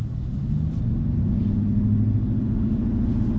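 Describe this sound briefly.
Ram 1500's 5.7 L Hemi V8 through a Borla S-Type cat-back exhaust, heard from inside the cab while driving.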